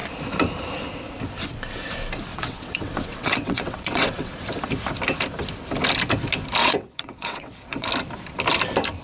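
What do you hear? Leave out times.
Socket ratchet clicking in quick runs with metal tool clatter as bolts are tightened on a front brake caliper assembly, broken by a few short pauses.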